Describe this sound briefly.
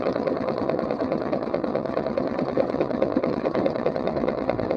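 4-inch scale McLaren steam traction engine running as it is driven, a steady fast mechanical clatter and chuff from its motion and exhaust. A few sharp knocks stand out now and then.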